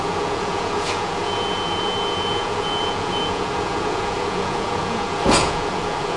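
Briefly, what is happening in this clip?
Steady running noise of a tram heard on board, with a constant electric hum.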